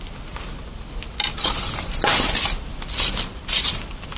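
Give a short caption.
Short scattered rustles and light knocks of bamboo tubes and sticks being handled over dry leaf litter.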